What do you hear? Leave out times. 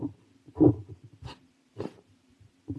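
Parker 45 fountain pen nib scratching across notebook paper in short, irregular strokes as Korean characters are handwritten, with brief pauses between letters. A faint steady low hum runs underneath.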